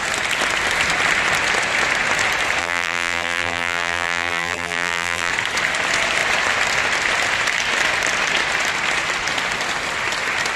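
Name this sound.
applause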